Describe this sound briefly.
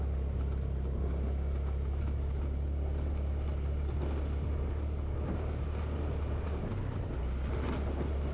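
Honda Activa scooter ridden up a steep hill road, its engine running steadily under load with a heavy low rumble throughout.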